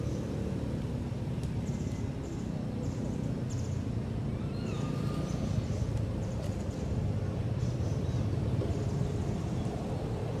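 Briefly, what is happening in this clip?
Outdoor background sound.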